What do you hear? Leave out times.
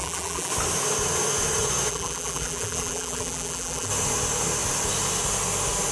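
Electric stand mixer running steadily at high speed, its whisk beating egg whites and sugar into a meringue.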